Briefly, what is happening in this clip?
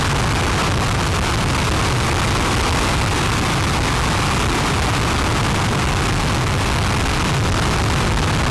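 RS-25 liquid-hydrogen/liquid-oxygen rocket engine firing at steady thrust during a ground hot-fire test: a loud, unbroken noise with a deep rumble, holding the same level throughout.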